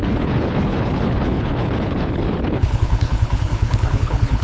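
Strong wind noise buffeting the microphone of a motorcycle riding at road speed, with the motorcycle's engine running underneath. About three seconds in, the sound shifts to a low, fast pulsing.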